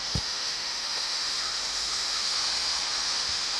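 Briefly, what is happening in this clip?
Motor cruiser's Volvo Penta inboard engine passing by.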